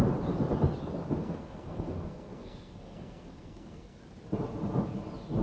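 Metal serving spoon scooping chickpea curry in a pot and tipping it onto a plate: low, muffled scrapes and knocks in two bursts, at the start and about four and a half seconds in.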